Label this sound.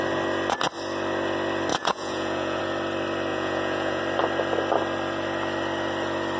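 nail gun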